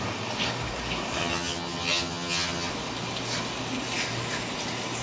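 Italian sausage meat frying in olive oil in a nonstick pan over medium-high heat: a low sizzle with scattered crackles.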